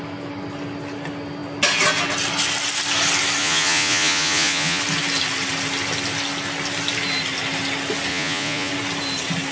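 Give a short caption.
Marinated chicken pieces going into hot oil in a pan and sizzling.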